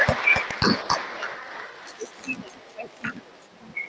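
Applause thinning out to a few scattered claps in the first second or so, then only faint small noises in the room.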